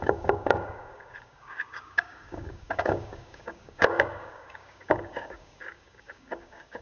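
Metal planter gauge wheel arms and their fittings being handled and fitted onto rubber-tired gauge wheels on a workbench: irregular clunks and knocks, a few at a time, some sharper than others.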